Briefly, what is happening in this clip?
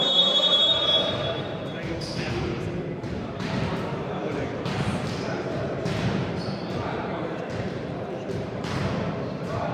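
Volleyball thuds echoing in a large sports hall: a run of ball impacts under players' voices, a quieter lull.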